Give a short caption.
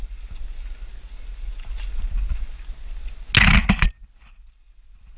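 Mountain bike riding over a rough dirt trail, with low wind rumble on the microphone and three loud clattering jolts as the bike hits bumps.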